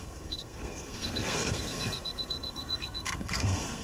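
Camera self-timer beeping faintly: one short beep, then a rapid run of beeps for about two seconds, followed by the shutter firing with two quick clicks.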